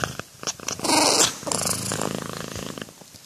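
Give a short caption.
Flat-faced Persian-type cat with chronic feline rhinotracheitis (herpesvirus) during a congestion crisis: a low, steady, purr-like rumble of breathing through a blocked nose. Several louder short hiccup-like catches break into it.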